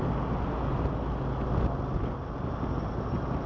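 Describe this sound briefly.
Steady engine and road noise heard from a vehicle moving along a busy city road, with a heavy low rumble.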